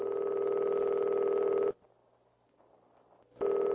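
Telephone ringing: one ring of about two seconds, a pause, then the next ring starting near the end.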